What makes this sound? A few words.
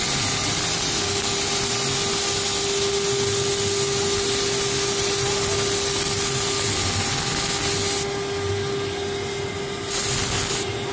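CNC router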